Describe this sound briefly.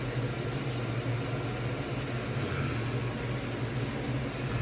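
Steady low hum of a shop's refrigerated display cases and ventilation, with a few faint knocks.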